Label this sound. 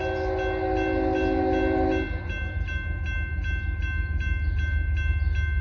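train horn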